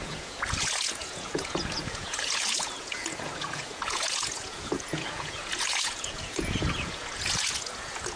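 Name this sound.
boat paddle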